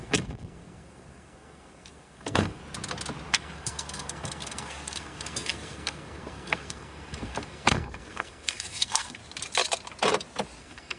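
A car door opening with a knock, rustling as a person climbs into the driver's seat, and the door shutting with a loud thump about seven and a half seconds in, followed by small clicks and keys jangling.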